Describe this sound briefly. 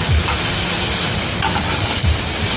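Fried rice sizzling on a hot round black griddle pan while metal spatulas stir, chop and scrape it, with many sharp clicks as the spatula edges strike the pan.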